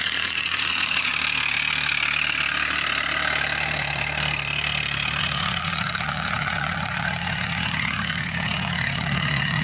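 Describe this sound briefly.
Diesel tractor engines held at high revs under heavy load while the tractors pull against each other on a chain, a loud steady drone.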